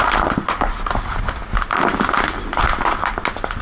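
A paper squishy covered in clear tape and stuffed with memory foam scraps and toy stuffing crinkles and crackles as it is squeezed and released by hand. There are several squeezes, the loudest near the start and about two seconds in.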